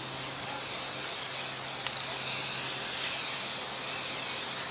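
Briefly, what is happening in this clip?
Aerosol spray-paint can hissing: a run of short bursts.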